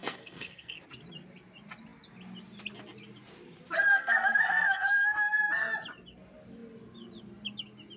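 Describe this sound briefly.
Chickens.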